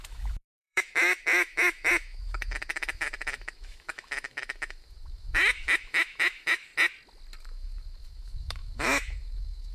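Mallard-hen style quacking: a falling series of five loud quacks, a fast chattering run, another series of five, then two single quacks near the end, over low wind rumble on the microphone.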